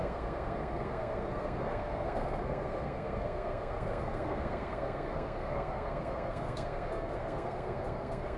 from Guting Station to Dingxi Station, Sony PCM D50 + Soundman OKM II
7 August 2013, 20:31